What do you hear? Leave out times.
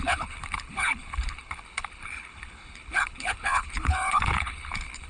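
Wheels rumbling and rattling over a rough gravel track, with sharp knocks from jolts over bumps and rocks.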